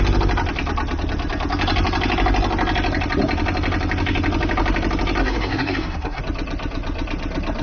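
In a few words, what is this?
van engine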